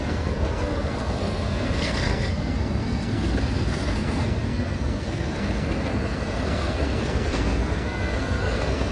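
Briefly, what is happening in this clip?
Double-stack container train rolling past close by: a steady rumble of steel wheels on rail, with frequent clicks as the wheels cross rail joints.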